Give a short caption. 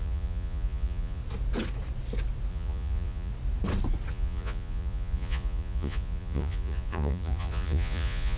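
A wet area rug being lifted and folded over on wooden deck boards.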